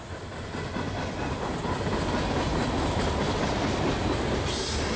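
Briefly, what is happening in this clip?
A CSX GE wide-cab diesel locomotive's air horn, sounding close by in several blasts: a long, a short and a long.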